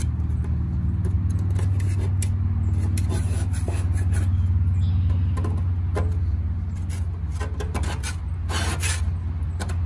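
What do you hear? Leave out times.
A Grass Buster deck scraper scrapes caked grass clippings off the underside of a mower deck around a blade spindle.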